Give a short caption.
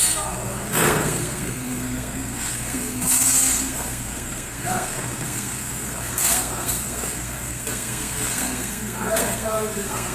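Indistinct talk over a steady low hum, broken by several short hissing bursts.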